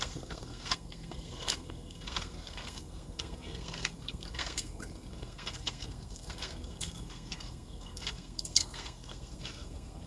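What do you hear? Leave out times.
Close-up chewing and biting: a person gnawing meat off a small bone, with many irregular crisp clicks and crunches, over a steady low hum.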